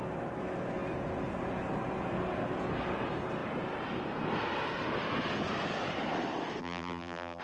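Aero Commander Shrike twin piston engines droning in flight. The sound grows fuller and louder from about four seconds in as the plane passes close, then starts to fade near the end.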